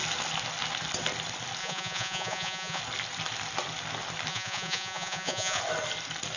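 Sliced onions sizzling in hot mustard oil in a kadai, with a metal spatula scraping and clicking against the pan now and then as they are stirred. They are in the first stage of frying towards golden.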